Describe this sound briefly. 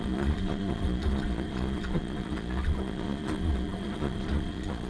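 Beko WX84243OW front-loading washing machine in its wash phase, the drum turning a wet load with a steady motor hum.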